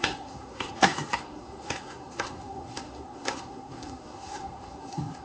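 Playing cards being dealt by hand, with a light snap as each card is flicked out, about every half second and somewhat irregular. A steady faint hum runs underneath.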